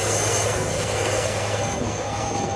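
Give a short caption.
Caterpillar Challenger MT865C rubber-tracked tractor's diesel engine running steadily under load, pulling a disk harrow through stubble.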